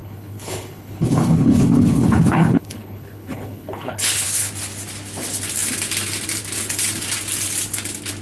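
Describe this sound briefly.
Aluminium foil crinkling and crackling as it is folded and pressed over a roasting tray.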